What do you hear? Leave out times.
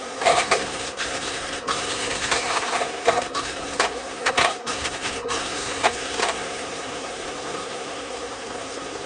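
Vegetable pieces sizzling in a hot steel pan.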